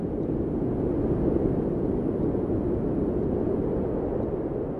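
A steady, low rushing noise with no clear pitch, like a wind or ambient rumble bed, fading out near the end.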